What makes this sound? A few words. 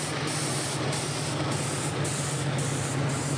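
diesel locomotive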